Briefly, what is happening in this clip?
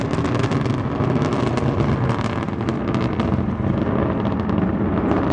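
Soyuz-FG rocket engines at liftoff and during the climb, heard from afar as a loud, continuous rumbling roar.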